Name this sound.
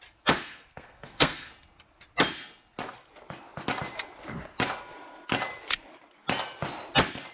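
pistol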